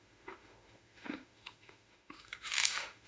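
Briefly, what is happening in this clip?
Close-miked chewing and crunching of a fried samosa's crisp pastry.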